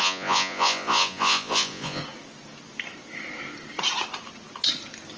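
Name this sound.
spoon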